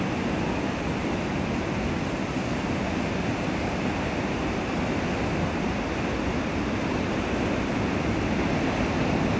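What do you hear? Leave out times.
Heavy surf breaking and washing in, a steady, unbroken rush of wave noise.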